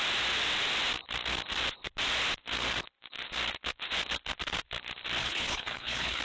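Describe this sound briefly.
Loud, steady hiss of static from the audio channel of an analog FPV video link.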